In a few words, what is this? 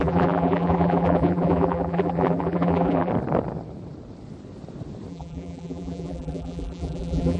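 wind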